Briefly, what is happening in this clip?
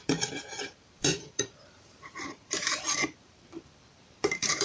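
Metal spoon stirring thick pink slime mixture in a cut-glass bowl, scraping and clinking against the glass in irregular strokes with a few short pauses. This is the glue and dissolved baking-soda mix being worked until it forms slime.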